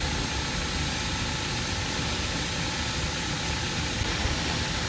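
Steady low rumble of ice-rink room noise, with a fainter hiss over it that fits skate blades gliding on the ice.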